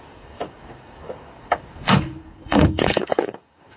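VW Golf Mk5 bonnet catch releasing and the bonnet springing up, throwing off the long screwdriver held in the catch. A few faint clicks lead to a loud metallic clunk with a brief ring about halfway through, followed by a quick run of loud knocks and rattles as the screwdriver clatters away. The sound cuts off abruptly near the end.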